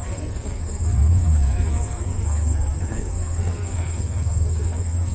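Night insects, crickets, giving one steady high-pitched drone, with a faint low rumble underneath.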